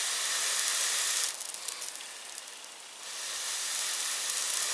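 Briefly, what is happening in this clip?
Breaths blown into a smouldering tinder bundle of dead leaves and ferns to coax a tinder-fungus ember into flame.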